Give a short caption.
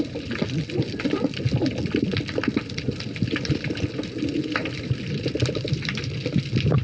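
Underwater water noise: bubbling and gurgling with many small clicks and pops, and a few wavering low tones.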